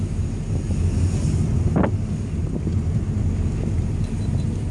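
Car cabin noise while driving: a steady low engine and road rumble, with a brief knock about two seconds in.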